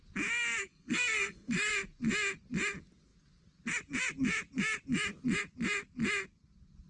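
A hunter's duck call blown in loud quacking runs: about six quacks, then after a short pause a faster run of about nine, roughly three a second, to bring circling ducks in.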